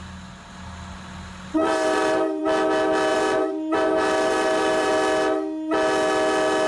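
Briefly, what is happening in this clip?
Locomotive air horns blown one after another on compressed air, each sounding a multi-note chord.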